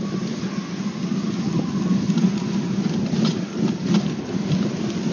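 Dog sled runners scraping over packed snow on the trail: a steady, low, rough noise, with a few light clicks from the sled.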